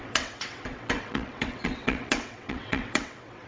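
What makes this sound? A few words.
hammer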